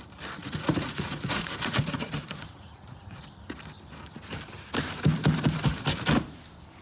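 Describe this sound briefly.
Serrated knife sawing through packing tape and cardboard along a box seam: two stretches of rapid scratchy crackling and clicking.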